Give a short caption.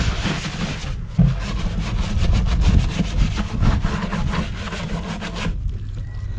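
Rasping, rubbing strokes in quick succession, of hand work on a hard surface.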